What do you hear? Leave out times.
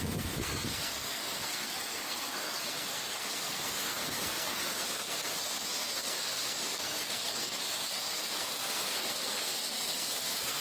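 Sea surf washing and foaming around shoreline rocks.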